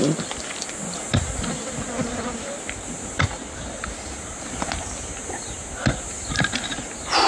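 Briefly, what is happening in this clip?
A long-handled mattock chopping into dry, stony soil.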